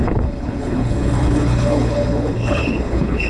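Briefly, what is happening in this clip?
Electric commuter train pulling into a station platform and slowing, its steel wheels rumbling on the rails.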